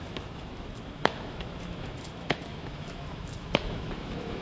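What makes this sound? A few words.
tick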